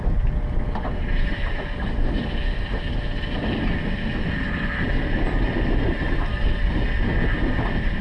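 Wind rumbling on the camera microphone with water noise around a small aluminium boat. From about half a second in until near the end, a steady high whine runs above it.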